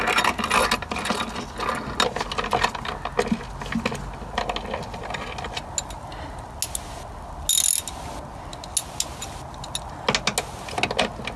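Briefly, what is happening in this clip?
Ratchet wrench and socket undoing the wiper motor bracket bolts.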